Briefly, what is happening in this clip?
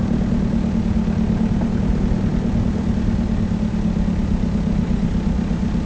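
County 1124 tractor's diesel engine running steadily under load while pulling a five-furrow semi-mounted Lemken plough: an even, constant low drone.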